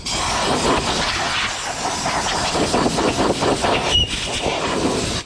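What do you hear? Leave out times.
Compressed-air blow gun hissing as it blows metal filings off an aluminium transmission case.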